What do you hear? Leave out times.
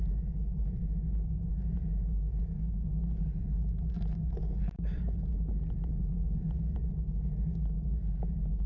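Steady low rumble picked up by a bicycle-mounted camera as the bike climbs a rough tarmac road, with a few faint ticks.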